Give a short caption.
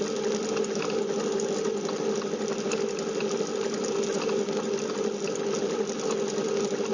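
Metal lathe running steadily while it turns a metal workpiece, its motor and drive making a continuous drone along with the sound of the cut.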